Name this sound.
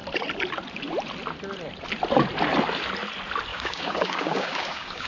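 kayak paddle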